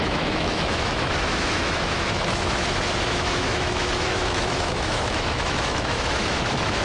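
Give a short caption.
Wind rumbling over a helmet-mounted microphone at road speed, with a KTM Duke 200's single-cylinder engine running steadily underneath while cruising. The level stays even throughout.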